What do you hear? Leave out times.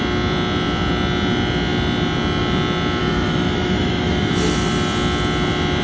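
ALP-45DP dual-mode locomotive idling, its diesel and electric cooling fans making a steady hum with several whining tones.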